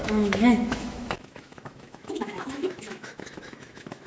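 Footsteps climbing stone stairs, a string of faint scuffs and taps. A person's voice talks over the first second and murmurs briefly midway.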